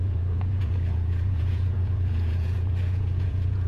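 A loud, steady low hum, with a few faint knocks and rustles of plastic-wrapped paper towel packs being shifted on a metal shelf.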